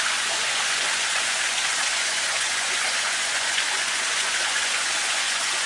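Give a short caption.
Steady, unbroken hiss of water spraying and falling, like rain, in a bird enclosure's pool.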